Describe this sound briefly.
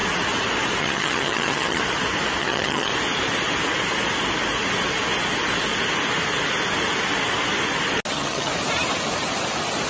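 Waterfall rushing down rock slabs into a pool: a steady, even rush of falling water heard close at hand.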